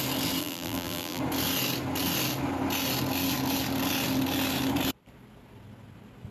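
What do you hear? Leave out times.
Shoe-repair sanding machine running with a steady motor hum, and a black sole being pressed against its abrasive wheel in repeated gritty rasping strokes.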